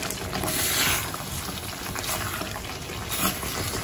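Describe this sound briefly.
Creamy chicken curry simmering in a nonstick pan while a spatula stirs it.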